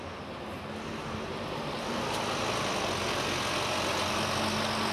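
Street traffic, with a large road vehicle's engine running close by and tyre noise that grows louder about two seconds in.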